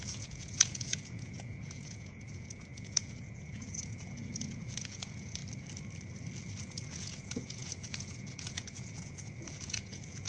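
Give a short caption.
Plastic drinking straws rustling, crinkling and clicking as they are handled and bent together.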